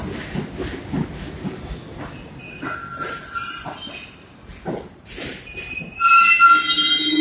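R62A subway train slowing into a station: wheels clicking rapidly over the rail joints, then steel wheels and brakes squealing in high tones with short hisses. The loudest, many-toned squeal comes about six seconds in and stops abruptly as the train comes to a halt.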